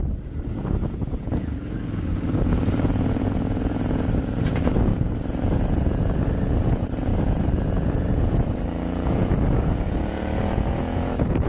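Motorcycle engine running under load, mixed with wind rumble on the microphone; the engine note rises steadily as the bike accelerates in the second half, then drops away near the end.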